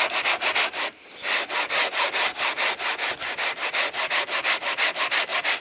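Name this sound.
sanding block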